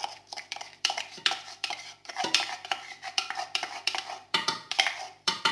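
Wooden spoon scraping and knocking a paste of pounded garlic and hot pepper out of a wooden mortar into a steel pot: a quick, uneven run of scrapes and knocks that stops shortly before the end.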